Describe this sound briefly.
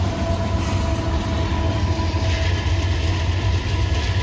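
Diesel locomotive air horn, a chord of several notes, sounding the grade-crossing signal: two long blasts, a short one.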